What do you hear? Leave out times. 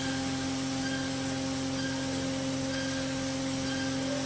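Machinery of a biomass wood briquette production line running steadily: a loud, even hum made of several steady tones, with a faint pulse repeating at a regular beat.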